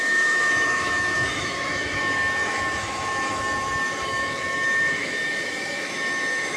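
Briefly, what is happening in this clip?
1969 Kirby Classic 1-CR upright vacuum cleaner, the model with the metal fan, running over carpet.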